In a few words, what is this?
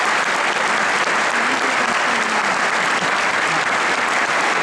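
applause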